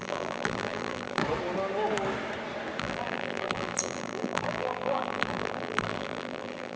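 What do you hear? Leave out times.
A basketball bouncing on a hardwood gym floor, with the voices of players and spectators echoing in the gym.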